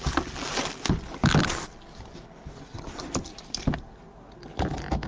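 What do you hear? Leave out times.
A cardboard trading-card box being unwrapped and opened by hand: irregular knocks and taps against the box, with short stretches of rustling and tearing of its wrapping.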